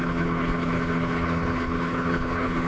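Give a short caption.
A 15 hp outboard motor on an inflatable dinghy is opened up to full throttle.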